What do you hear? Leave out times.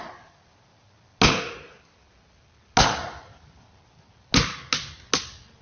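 Sharp, ringing hammer blows driving a felling wedge into the cut of a standing tree.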